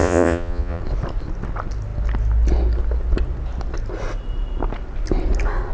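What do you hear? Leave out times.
Close-up mouth sounds of eating spicy fire-chicken instant noodles.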